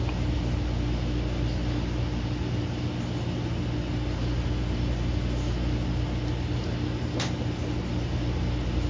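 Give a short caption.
Steady electric hum of a motorized display turntable's motor as it turns.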